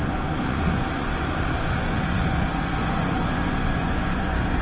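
Sport motorcycle's engine running steadily while riding along at low speed, with a steady rush of wind noise over it.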